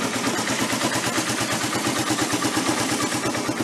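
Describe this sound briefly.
Yamaha Maxam 250 scooter's single-cylinder four-stroke engine idling steadily through its exhaust.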